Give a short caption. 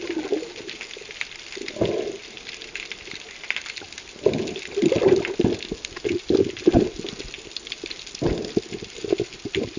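Muffled underwater sound picked up by a camera in its waterproof housing: irregular gurgles and bubble bursts with occasional sharp clicks and knocks over a steady hiss.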